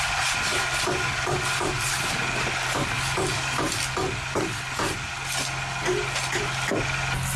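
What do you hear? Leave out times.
Knife chopping on a wooden cutting board.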